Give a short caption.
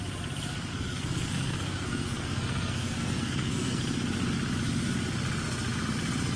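A motor vehicle's engine running steadily at idle.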